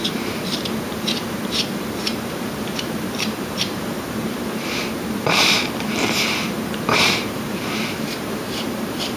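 Small whittling knife shaving thin chips off a wooden cat carving: a string of short, light scraping cuts, with two louder, longer rushes of noise about five and a half and six and a half seconds in.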